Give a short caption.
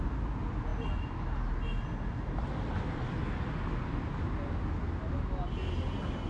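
Busy city street ambience: steady road traffic with cars passing close by, under the voices of passers-by.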